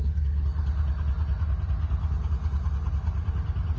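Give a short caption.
Steady low rumble of a freight train's diesel-electric locomotives running.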